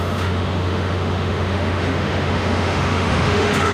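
A steady low mechanical hum with a rumbling noise over it; the rumble drops off abruptly near the end, leaving the hum.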